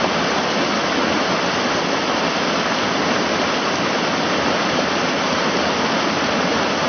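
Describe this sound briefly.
Firehole River rushing over shallow riffles: a steady, even rush of flowing water.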